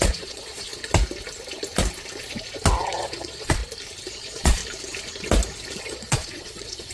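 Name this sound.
taps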